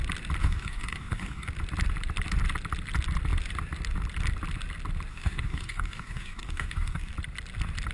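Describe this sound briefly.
Bicycle riding fast over a snow-covered trail: steady noise of the tyres on snow with fine rattling and clicking from the bike, and wind rumble on the microphone.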